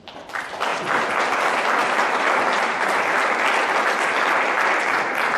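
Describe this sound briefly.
Audience applauding.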